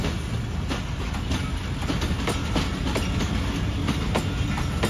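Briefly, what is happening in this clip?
Container freight train's wagons rolling past over rail joints and points: a continuous low rumble with a dense run of wheel clicks and clunks.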